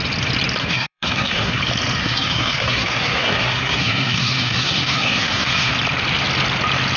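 Pieces of catfish frying in oil in an aluminium pan over a wood fire: a steady sizzling hiss. It cuts out completely for an instant about half a second in.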